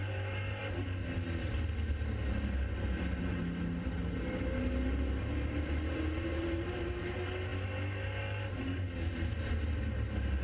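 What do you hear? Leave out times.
Pro Late Model race car's V8 engine at racing speed, its pitch repeatedly climbing under throttle and dropping back as it lifts, over and over without a break.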